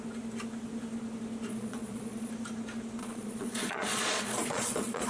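Hands working with small parts and tools at a workbench: a cluster of clicks, taps and rustling starting about four seconds in, loudest near five seconds, over a steady faint hum.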